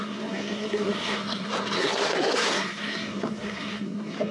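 Bass boat on open water during a fish fight: a steady low hum with wind and water noise, and a brief, louder rush of noise about two seconds in.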